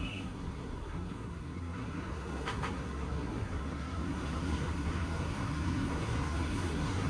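Ashok Leyland truck's diesel engine running while the truck drives, heard from inside the cab, getting a little louder about four and a half seconds in. A brief horn toot sounds about two and a half seconds in.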